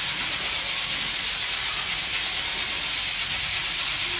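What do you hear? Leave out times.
Pressure cooker on the stove venting steam with a steady hiss.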